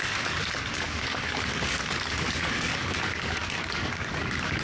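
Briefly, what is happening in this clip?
A large crowd clapping steadily, many hands at once making a dense, even sound of applause.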